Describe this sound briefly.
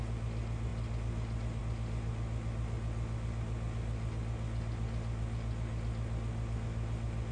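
Steady low hum with an even hiss over it, unchanging in level or pitch.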